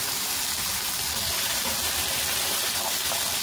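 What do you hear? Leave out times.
Tomato slices, onion rings and green chillies sizzling in oil in a frying pan.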